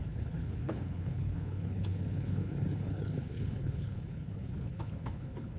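A motor vehicle's engine running close by, a steady low rumble that is strongest around the middle, with a few sharp clacks and some voices in the background.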